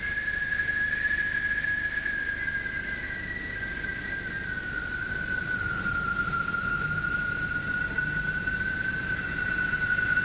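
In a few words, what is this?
tone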